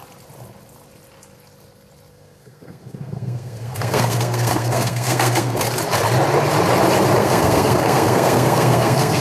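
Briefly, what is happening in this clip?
LG Direct Drive front-loading washing machine in its wash phase.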